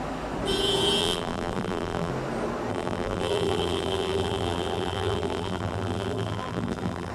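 Road traffic with a vehicle horn honking twice: a short toot about half a second in, then a longer, steady blast of about three seconds, over a low engine rumble and traffic noise.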